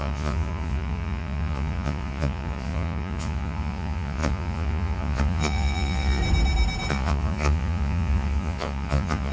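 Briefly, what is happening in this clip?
2005 Ford Explorer engine idling steadily while the automatic transmission is run through its gears, with the reverse parking sensors giving rapid beeping in four short stretches whenever reverse is selected. Short clicks are heard throughout.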